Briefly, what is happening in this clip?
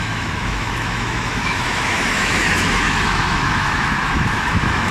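City street traffic: electric scooters and motor vehicles passing.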